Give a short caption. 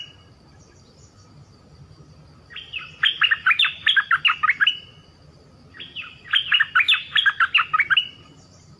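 Caged nok dok taeng (the Thai bird kept as a decoy for trapping) singing loudly.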